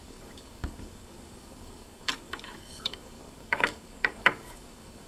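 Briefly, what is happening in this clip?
Chopsticks clicking against a small dish while stirring a sauce.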